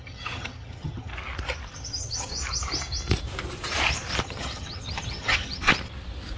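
Small birds chirping in quick runs of short high notes, a little after the start and again past the middle, over scattered soft rustles and scuffs.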